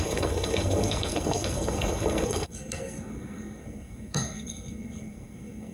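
Chicken and chickpea stew simmering in a pot: a steady bubbling with many small pops, which stops abruptly under three seconds in. After that it is near quiet, with two light clicks, the second sharper.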